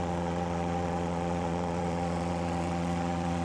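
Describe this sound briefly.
Piper PA-28's piston engine and propeller droning steadily in cruise, heard inside the cabin.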